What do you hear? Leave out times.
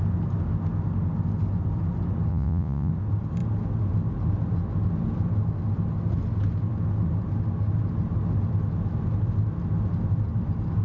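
Steady low engine and road-tyre rumble of a car driving along, heard from inside the cabin.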